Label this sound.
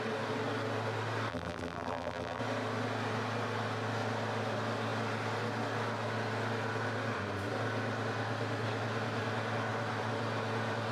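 car engine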